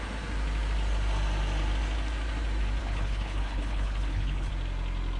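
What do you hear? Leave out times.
Honda CRX's small four-cylinder engine running.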